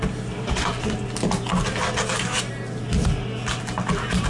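Cardboard hobby box being opened and foil trading-card packs lifted out and handled: a run of irregular clicks, taps and crinkles over a steady low hum.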